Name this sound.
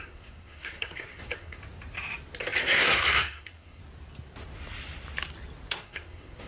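toy dinosaur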